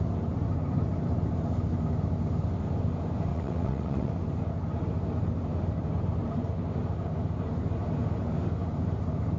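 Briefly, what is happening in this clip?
Strong gale-force wind buffeting the microphone: a loud, steady low rumble.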